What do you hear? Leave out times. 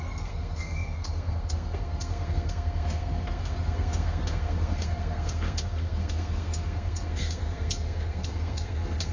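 Reading & Northern freight train rolling past: a steady low rumble.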